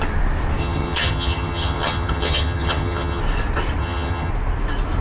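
Light clicks and clinks of small metal workbench parts being handled, a few separate taps, the sharpest about a second in.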